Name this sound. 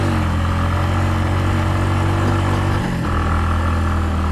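motorcycle engine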